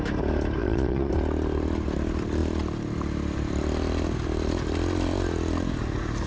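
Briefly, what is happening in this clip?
Pit bike engine running as it is ridden over a dirt trail, its pitch rising and falling with the throttle, with wind noise over it.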